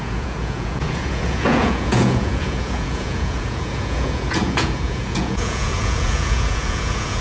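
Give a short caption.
Large steel lids on giant pulao pots being handled.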